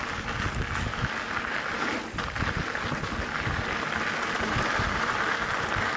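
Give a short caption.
Mountain bike riding fast over a loose gravel trail: tyres crunching on stones, with rattles and knocks from the bumps, and wind rumbling on the microphone.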